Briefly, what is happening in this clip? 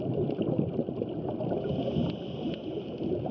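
Underwater sound on a diver's camera: a constant rushing rumble of scuba exhaust bubbles and water.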